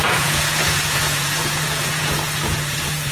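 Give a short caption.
Onion, ginger and garlic paste sizzling in hot mustard oil in a kadai as it is stirred with a silicone spatula.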